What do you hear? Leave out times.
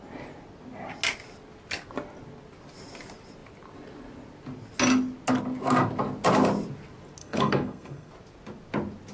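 Chrome plumbing fittings and hand tools being handled at the wall outlets of a bath mixer: irregular metallic clicks, knocks and clattering.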